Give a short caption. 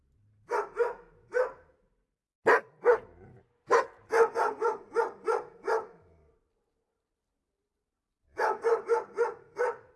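A dog barking in groups of short barks with pauses between.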